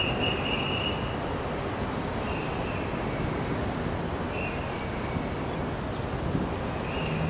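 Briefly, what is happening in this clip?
Steady road traffic noise.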